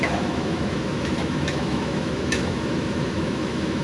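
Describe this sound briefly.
A steady fan-like whir, with a metal spoon clicking against the frying pan half a dozen times as a thick chicken stew is stirred.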